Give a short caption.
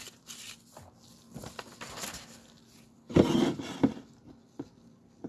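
Handling noises.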